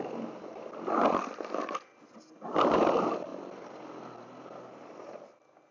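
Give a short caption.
Toro Power Clear e21 60-volt battery snow blower running, its electric motor holding a steady hum under a string of loud, uneven bursts as the steel auger bites into snow packed down by car tracks and throws it.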